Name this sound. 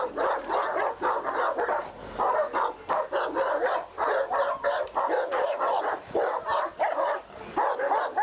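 dog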